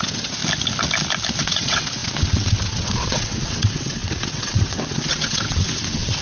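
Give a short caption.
Pork ribs sizzling on a steel grill grate over an open wood fire, a steady crackly hiss with scattered sharp crackles.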